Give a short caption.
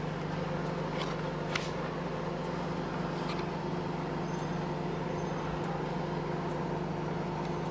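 Microwave oven running with a steady, even hum made of several constant tones, and a few faint clicks, while it heats a bar of soap.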